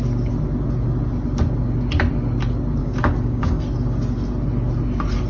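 A dull kitchen knife cutting the skin off raw chicken drumsticks: about half a dozen scattered light clicks and taps over a steady low hum.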